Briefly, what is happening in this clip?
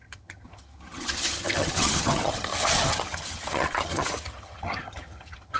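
Rustling and crunching of dry brush and loose rock as someone moves and crouches at a mine entrance.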